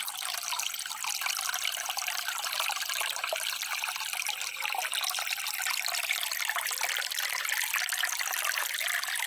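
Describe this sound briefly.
Shallow creek water trickling and splashing over rocks, a steady run of small splashes.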